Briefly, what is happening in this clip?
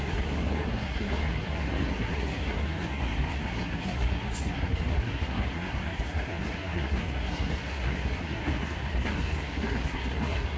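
Intermodal container freight train rolling past: a steady low rumble of the wagons on the rails, with occasional faint clicks from the wheels.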